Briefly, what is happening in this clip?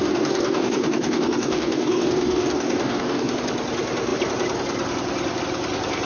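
Roll-fed multi-needle quilting and embroidery machine running, its needle bar stitching with a fast, even mechanical clatter.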